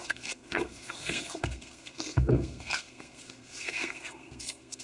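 Stacks of trading cards being handled and set down on a glass counter: scattered light taps and rustles, with one louder knock about two and a half seconds in.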